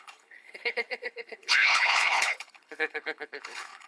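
A child giggling in quick repeated bursts, with a loud breathy burst of laughter about two seconds in.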